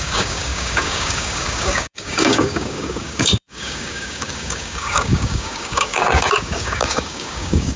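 Short clicks and jingles from a motorcycle's ignition key and keyring being fitted into the ignition switch and turned, with light handling noise between; the engine is not yet running.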